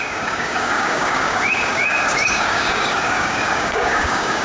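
A steady, dense chorus of frogs calling from a woodland vernal pool, with a few short high calls over it: two near the start and three about one and a half seconds in.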